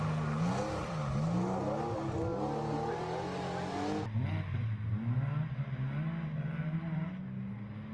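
Historic rally cars at full throttle. A Porsche 911's air-cooled flat-six revs up and down through gear changes as it pulls away. After an abrupt cut about three and a half seconds in, a Ford Escort Mk2's engine climbs steadily in pitch as it accelerates through a bend.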